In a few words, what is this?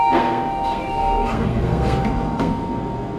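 elevator chime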